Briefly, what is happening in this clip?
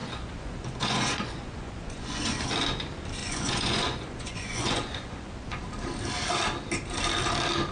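Sharpening stones scraping along the edge of a Gerber multi-tool's knife blade held in a sharpening jig.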